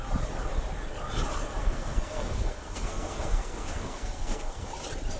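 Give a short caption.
Motorcycle engine running at low speed over a rough dirt track.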